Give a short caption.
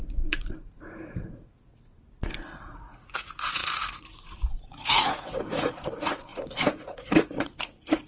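Close-miked crunching and chewing of crispy Korean fried snacks (twigim), a rapid, irregular run of crisp bites and chews with a few louder crunches.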